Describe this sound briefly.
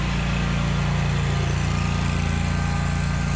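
Scag Cheetah zero-turn mower's engine running steadily at high throttle.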